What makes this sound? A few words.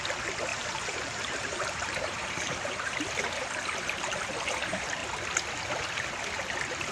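stream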